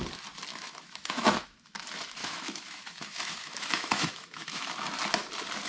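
A packaging bag crinkled and torn open by hand: a continuous rustle of small irregular crackles, with one louder crackle about a second in.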